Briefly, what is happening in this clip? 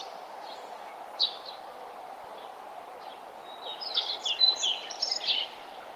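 Small birds chirping and trilling in short repeated phrases over a faint steady background hiss.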